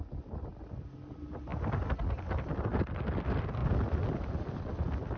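Wind buffeting the microphone on a moving vehicle, with road and engine noise from the Toyota Previa ute beneath. The rush grows louder about one and a half seconds in and stays heavy and gusty.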